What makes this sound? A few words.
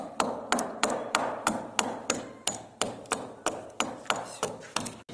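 adze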